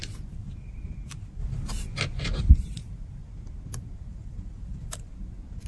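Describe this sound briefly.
Small plastic building-set pieces being handled and pressed together: scattered light clicks and short rustles.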